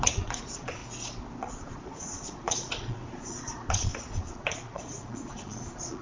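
Chalk writing on a chalkboard: sharp taps where the chalk meets the board and short scratchy strokes between them, over a faint steady low hum.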